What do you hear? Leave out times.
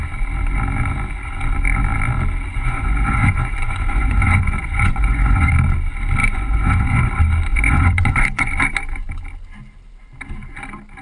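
Water splashing and line-handling noise as an arrowed fish is hauled in on a bowfishing line and dragged up onto the bank.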